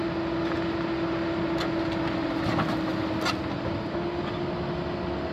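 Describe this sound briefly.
Excavator engine and hydraulics running steadily, its pitch shifting a little as the machine works, with scattered metal clanks.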